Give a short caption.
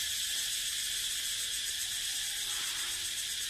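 Cicadas calling in the tree canopy: a steady, continuous high-pitched buzzing drone that holds without break.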